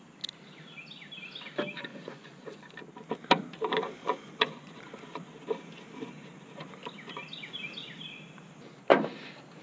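Scattered clicks and taps as a taillight lens is set back in place on a 1988 Chevrolet Suburban and fastened with a T15 Torx screw, with one louder knock near the end. Birds chirp faintly in the background.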